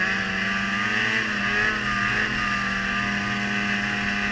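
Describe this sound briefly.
Ski-Doo Freeride 800 E-TEC two-stroke twin snowmobile engine with an MBRP aftermarket exhaust, running steadily at trail-cruising speed.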